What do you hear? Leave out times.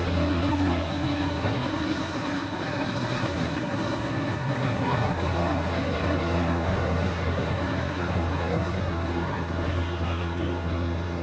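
Sonalika DI 50 RX tractor's diesel engine running steadily while working a rear-mounted rotary tiller through the soil.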